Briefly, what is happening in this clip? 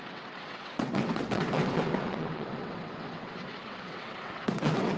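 Aerial firework shells bursting.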